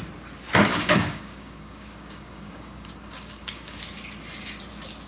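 Unboxing packaging being thrown into a trash bin: a short clatter of two knocks about half a second in, over a faint steady hum.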